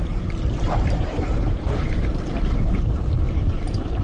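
Small aluminium boat under way at trolling speed: a steady low rumble of wind and water noise, with its outboard running.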